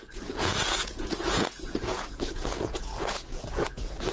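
Fluffy frozen ice being bitten and chewed: a quick run of short, crisp crunches.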